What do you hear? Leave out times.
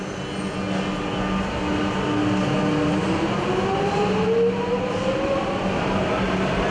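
Electric suburban train pulling away: a steady low hum.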